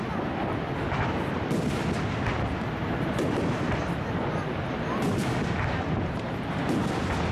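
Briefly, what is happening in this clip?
Fireworks display: aerial shells bursting one after another in a dense, continuous barrage of bangs, heard from a distance.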